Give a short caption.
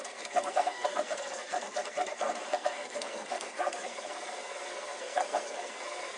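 An FDM 3D printer printing, its stepper motors whirring in quick, constantly shifting tones as the print head darts back and forth laying down filament.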